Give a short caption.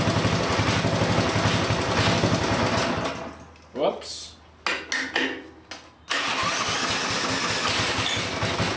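Briggs & Stratton 5 hp single-cylinder engine running at a steady speed.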